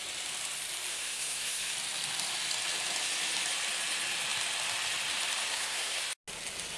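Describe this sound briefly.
Model trains running on the layout's track: a steady rushing whirr of small motors and wheels on rails.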